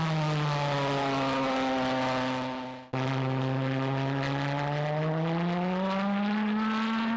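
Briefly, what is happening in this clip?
Pulse-jet engine of a radio-controlled model jet buzzing loudly in flight, its pitch slowly rising and falling as the plane circles.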